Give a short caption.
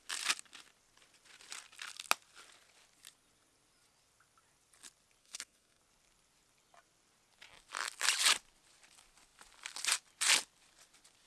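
Green husks being torn off fresh ears of sweet corn by hand: several separate rough ripping pulls with pauses between them.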